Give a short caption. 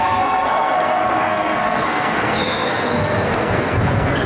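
Many short sneaker squeaks on a hardwood basketball court over a steady hubbub of players' and spectators' voices in a gym.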